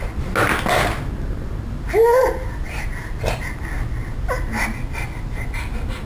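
A toddler babbling: two short breathy bursts, then a brief high-pitched call that rises and falls about one and a half seconds in, with a few small babbled sounds after.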